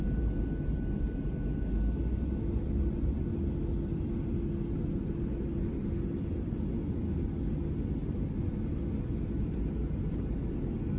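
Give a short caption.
Boeing 737-900ER's CFM56-7B turbofan engines running at taxi thrust, heard inside the cabin beside the wing as a loud, steady low rumble.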